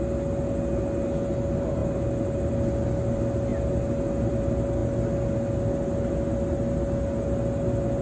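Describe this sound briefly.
Standing 485-series 'Hana' electric train, its on-board equipment giving a steady hum with one constant tone over a low, even rumble while it waits to depart.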